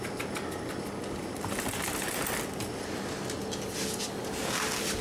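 Welsh Terrier puppy scratching itself and moving about, making rapid faint clicks and rustles. There are busier bursts about two seconds in and near the end, where its claws tick on the hardwood floor.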